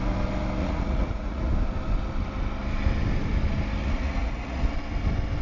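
Motorcycle engine running steadily while riding, with wind rumbling on the bike-mounted microphone.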